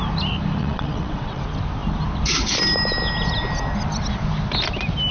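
A putter taps a golf ball about a second in. About a second and a half later there is a short clatter and a bright ringing ding that lasts about a second as the birdie putt drops into the cup. Birds chirp faintly in the background.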